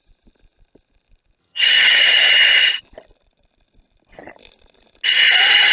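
Scuba diver breathing through the regulator of a full face mask: two hissing inhalations of about a second each, about three and a half seconds apart.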